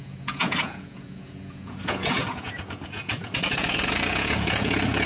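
Massey-Harris 25 tractor engine starting: a few knocks, then about three seconds in it fires and catches at once, settling into a loud, steady run. An easy start, the easiest it has ever started.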